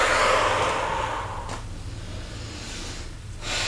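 A woman breathing out in a long exhale that fades over about a second and a half as she lowers into a wide-legged forward fold, then a shorter breath near the end.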